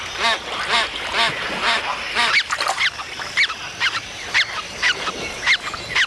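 Great crested grebes calling: a run of short, repeated calls, about four a second at first, then sharper falling notes at uneven spacing.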